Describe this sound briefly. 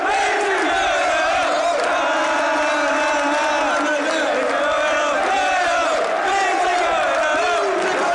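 Stadium crowd of football fans chanting and cheering together, loud and steady, thousands of voices holding a shared sung line.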